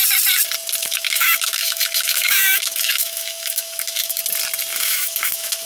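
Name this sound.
power saw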